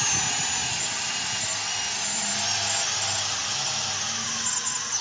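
DeWalt cordless drill driving a Milwaukee hole saw down through a composite deck board, the saw grinding steadily through the cut. It stops abruptly shortly before the end.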